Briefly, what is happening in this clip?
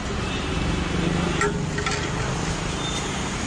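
Steady road-traffic noise.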